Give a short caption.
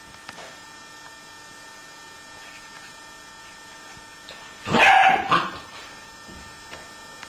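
American Staffordshire Terrier barking.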